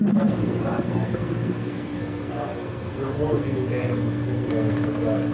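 Steady machine hum from a running Emery Thompson batch freezer, with low voices talking in the room and two or three sharp knocks at the start.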